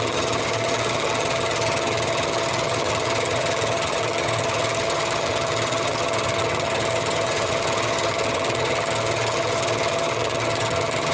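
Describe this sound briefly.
Home-movie film projector running: a steady mechanical motor whir with a constant high hum, unchanging throughout.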